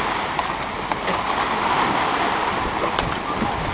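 Sea water washing at a beach, a steady rushing noise, with a few faint ticks and one sharp click about three seconds in.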